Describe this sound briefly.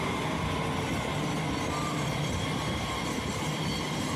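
A JR Kyushu electric multiple-unit train rolling slowly along the platform.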